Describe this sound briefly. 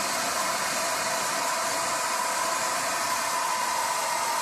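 Homemade turbocharger gas turbine running with a loud rushing roar and a high turbine whine.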